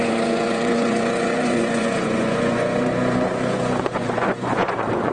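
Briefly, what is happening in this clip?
Petrol walk-behind rotary lawn mower engine running steadily at mowing speed as it cuts grass.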